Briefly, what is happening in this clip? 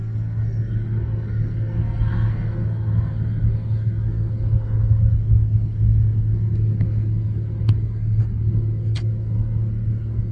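Large farm tractor's diesel engine pulling a seed drill, a steady low drone with rough rumble.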